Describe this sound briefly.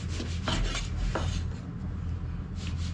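Kitchen knife sawing back and forth through a stack of white sandwich bread slices to cut off the crusts: a rasping sawing sound in repeated strokes against the wooden cutting board.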